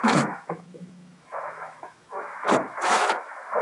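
Handling noise from a phone camera being picked up and repositioned: soft scattered rustles and light knocks, with one sharp click nearly three seconds in.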